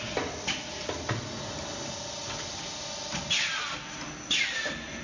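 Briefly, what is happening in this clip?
Multi-cavity HDPE bottle blow moulding machine running through its cycle: a steady hum under repeated metallic clanks and clicks from the mould and blow-pin stations.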